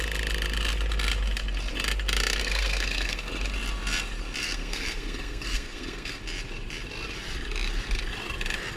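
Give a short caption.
Motorcycle engine running on the move, with heavy wind rumble on the microphone.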